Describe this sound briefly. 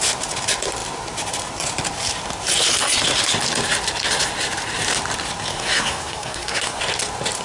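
Sheet of white printer paper being pinched and creased between fingertips in an origami fold.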